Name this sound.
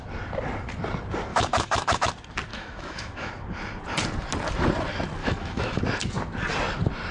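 airsoft gun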